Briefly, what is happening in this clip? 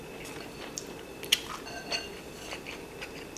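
A person eating a rice bowl with chopsticks: sharp clicks of the chopsticks against the ceramic bowl and soft chewing.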